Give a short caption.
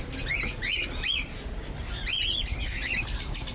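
Cockatiels in a colony aviary chirping.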